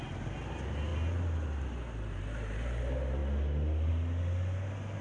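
An engine running with a deep steady hum that builds about half a second in and holds, over a wash of outdoor noise.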